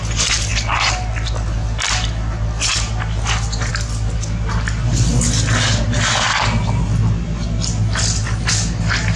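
Dry fallen leaves crunching and rustling in short, scattered bursts as monkeys scuffle on leaf-strewn ground, with a longer rustle about five and a half seconds in.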